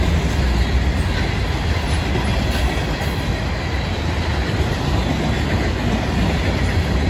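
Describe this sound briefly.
Freight train's loaded rock hopper cars rolling past, steel wheels on the rails making a steady rumble with clickety-clack over the rail joints.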